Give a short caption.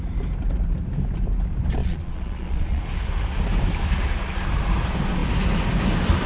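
Jeep Gladiator Rubicon driving slowly through a muddy water hole, heard from inside the cab.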